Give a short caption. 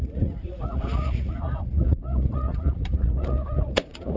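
Snow geese honking: a steady chorus of short, repeated calls.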